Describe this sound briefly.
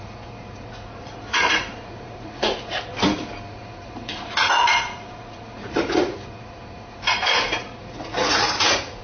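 Cutlery clinking and scraping against dishes, about a dozen short strokes in irregular clusters, as a meal begins.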